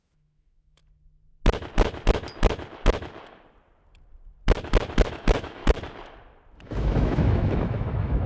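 AR-style carbine fired in two quick strings of about half a dozen shots each, a second and a half apart. A steady heavy rumble starts about seven seconds in.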